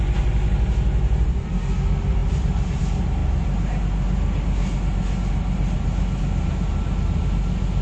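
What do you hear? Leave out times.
Diesel railcar engine running steadily and low as the train moves slowly through the market, with people's voices underneath.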